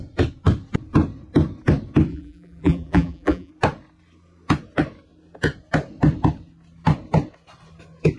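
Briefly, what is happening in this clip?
A small mallet knocking plastic T-moulding into the metal ceiling track of an RV, seating its trimmed leg in the groove. Quick sharp knocks come in clusters of two to five, over and over, with short pauses between.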